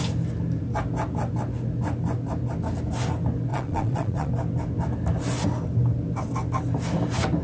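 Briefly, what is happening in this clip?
Pencil lead scratching on paper in many short, quick, light strokes as fine radiating iris lines are drawn, over a faint steady low hum.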